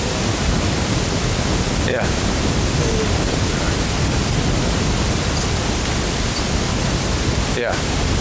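Steady low room noise, with two short spoken 'yeah's, one about one and a half seconds in and one near the end.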